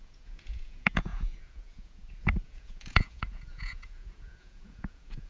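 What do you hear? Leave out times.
Coins being handled and set down on a hard countertop: a string of clicks and clinks.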